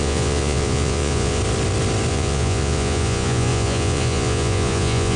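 Twin-turbocharged 5.3 L LS V8 in a Chevy S10 running at a steady speed on a chassis dyno, exhausting through mufflers, with no change in revs.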